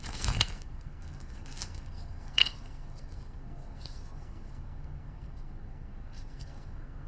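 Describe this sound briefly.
White paper wrapping being unfolded, crinkled and torn open by hand.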